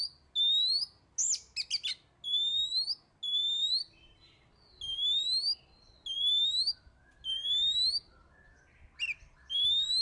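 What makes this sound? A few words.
magpie-robin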